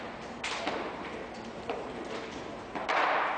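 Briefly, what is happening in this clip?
Drill rifles slapped in the hands and struck against a hardwood gym floor during armed exhibition drill: a series of irregular sharp clacks and thuds echoing through a large hall.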